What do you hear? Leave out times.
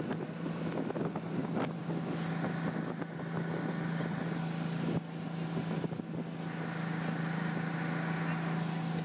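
Motorboat engine running steadily at speed while towing a parasail, a constant drone, with wind buffeting the microphone.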